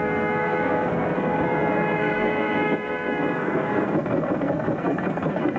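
Horns sounding in a long, steady blast over a dense, noisy background; the horn fades about two-thirds of the way through, leaving the noise.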